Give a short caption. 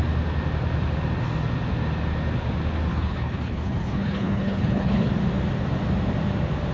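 Low, steady drone of marine diesel engines from a tugboat working a small cargo ship along the river.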